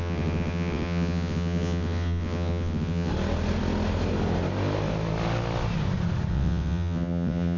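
Motorcycle engine running while being ridden, heard through a handlebar-mounted DJI Osmo Action 4's built-in microphone; a steady low rumble whose engine pitch rises and falls near the middle.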